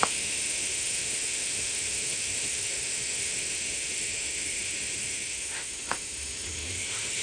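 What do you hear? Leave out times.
BMX rear hub freewheeling as the wheel spins: the Profile Mini cassette hub's ratchet clicking so fast it blends into a steady buzz, with a few separate ticks.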